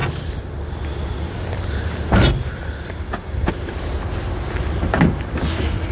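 Two car-body thumps over a steady low rumble. About two seconds in, a VW Jetta's trunk lid is shut with a slam. About four and a half seconds in comes the sharper clunk of the driver's door latch releasing as the door is opened.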